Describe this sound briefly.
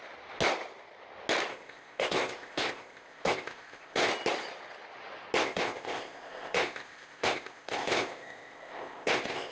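Gunfire from several shooters at a busy shooting range.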